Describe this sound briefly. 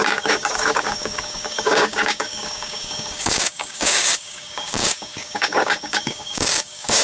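Steel A-arm tubing and parts being handled and fitted together on a bench: irregular metallic clinks and knocks.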